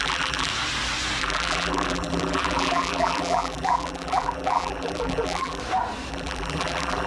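Pet grooming dryer blowing steadily. Between about three and six seconds in, a dog makes a quick series of short, high-pitched calls over it.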